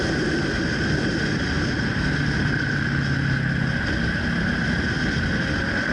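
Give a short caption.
Motorcycle riding steadily at speed, its engine drone mixed with rushing wind on a bike-mounted camera, holding an even high-pitched whine throughout.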